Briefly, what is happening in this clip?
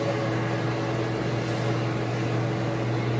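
Microwave oven keypad beeping as a button is pressed.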